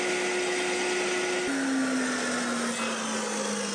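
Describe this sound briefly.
Makita circular saw running at full speed, cutting into the timber of a windmill windshaft.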